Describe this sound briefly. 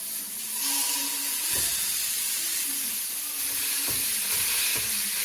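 Raw ground beef and chopped vegetables sizzling in a hot skillet on a gas stove.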